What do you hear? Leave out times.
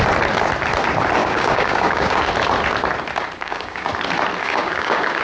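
Audience applauding, many hands clapping at once.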